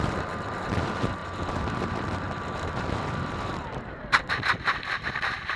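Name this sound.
RC model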